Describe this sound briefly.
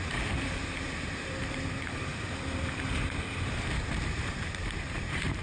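Wind and churning sea on the open deck of the research vessel Laurence M. Gould, over the ship's steady low engine hum with a faint on-off tone, and a few sharp knocks now and then.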